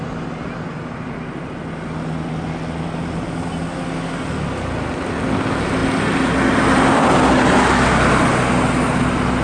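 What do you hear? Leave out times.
Road traffic on a roadside: a steady noise of passing vehicles.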